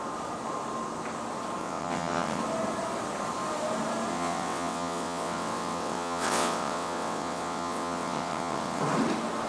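Metro station elevator running: a steady mechanical hum with a slowly rising whine, and two brief clanks, the louder one about two-thirds of the way in and the other near the end.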